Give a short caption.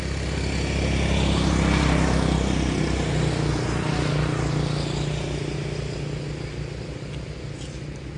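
Motor vehicle going past on the road.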